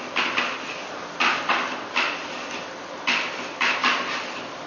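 Chalk writing on a blackboard: an irregular run of about ten sharp taps and short strokes as letters are written.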